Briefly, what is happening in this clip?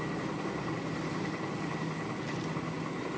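Planetary-motion jacketed cooking kettle running: its agitator drive makes a steady mechanical hum with a thin high whine as the stirring arm turns through a thick curry.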